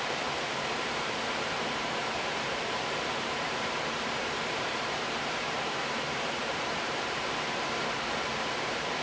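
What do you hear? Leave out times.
Gas furnace running with its blower on.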